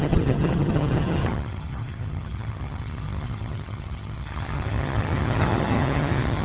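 Loud wind rumble buffeting the microphone aboard an open motor launch. About a second in it cuts abruptly to a much quieter wash of sea waves on the shore, which swells for a couple of seconds and then eases.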